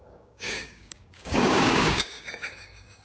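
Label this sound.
pool noodle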